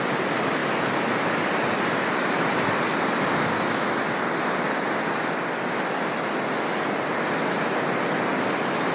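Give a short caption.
Ocean surf breaking and washing up a sandy beach: a steady, even rush of waves.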